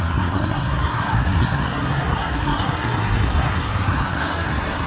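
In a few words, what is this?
monkey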